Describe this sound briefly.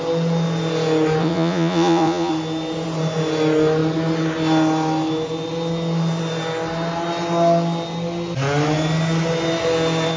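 Corded random orbital sander running steadily against welded steel, sanding the bumper's weld seams smooth.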